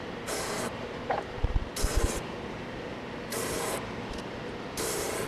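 Benchtop drum sander running with its dust collection, with four short bursts of sanding hiss about every second and a half as a thin wooden cavity cover is taken down to thickness. There are a few low knocks about one and a half seconds in.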